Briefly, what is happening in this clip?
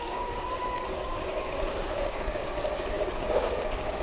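Alba 500 W electric-bike kit motor whining steadily under way at speed.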